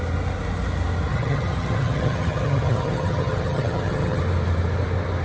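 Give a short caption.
Shantui DH17 C2 bulldozer running under load as it pushes a pile of earth and stone, growing louder as it comes close.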